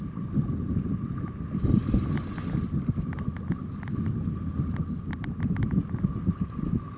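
Wind buffeting the microphone with a low, uneven rumble, while a fish is played on a bent spinning rod; a brief high whine about one and a half seconds in and a scatter of light clicks from the spinning reel around the middle.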